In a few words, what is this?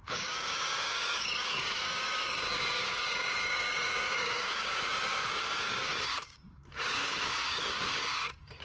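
power drill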